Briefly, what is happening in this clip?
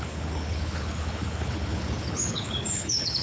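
A songbird singing.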